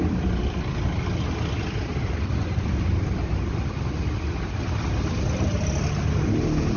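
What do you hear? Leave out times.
Auto-rickshaw engine running and road noise heard from the passenger seat of the open-sided cab in traffic, the engine note rising and falling several times with the throttle.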